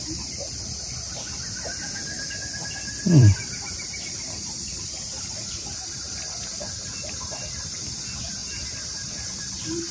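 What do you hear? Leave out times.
Steady, high-pitched chorus of insects such as crickets or cicadas.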